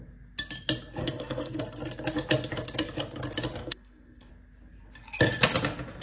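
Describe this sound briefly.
Coffee being made in a glass jar on a stone countertop.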